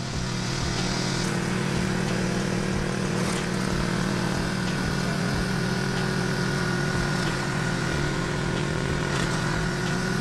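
Honda Winner X motorcycle's single-cylinder engine running at a steady cruising speed, with wind rushing over the microphone.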